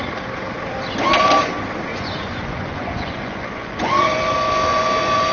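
Electric forklift motor giving a short whine about a second in, then starting up about three and a half seconds in and running with a steady high-pitched whine.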